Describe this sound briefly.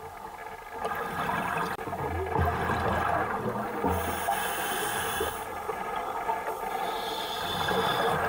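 Scuba diver breathing through a regulator underwater: hissing inhalations alternating with bubbling exhalations, several breaths in a row.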